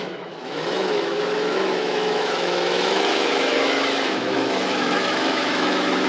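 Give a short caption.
Tough-truck competition truck's engine revving, its pitch rising and falling as the throttle is opened and lifted again.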